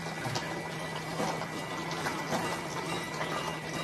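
Water running in a steady, even rush, with a constant low hum underneath.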